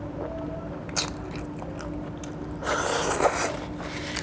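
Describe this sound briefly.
Close-miked eating: a man biting, chewing and sucking saucy chicken feet in curry held in his hand, with wet mouth noises and small crunches.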